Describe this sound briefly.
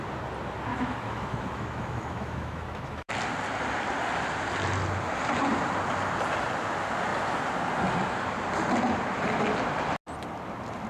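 Steady road traffic noise of cars passing, with low engine hum early on.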